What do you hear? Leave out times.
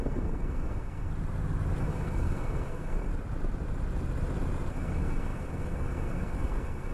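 Honda Rebel 1100's parallel-twin engine pulling away from a stop. It runs steadily.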